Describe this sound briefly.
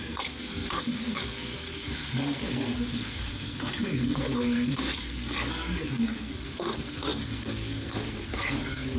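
Minced fish and chili paste sizzling in a wok as it is stir-fried until the fish cooks through, with the spatula repeatedly scraping and tapping against the wok in short sharp clicks.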